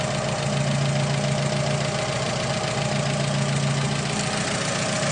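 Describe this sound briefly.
GAZelle van engine running at a steady idle.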